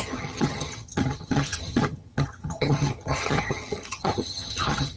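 Close-miked chewing of a mouthful of sushi: irregular wet mouth smacks and clicks, several a second.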